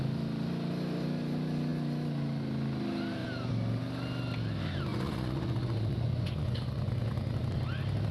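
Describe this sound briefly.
Off-road competition vehicle's engine revving hard and repeatedly through deep mud.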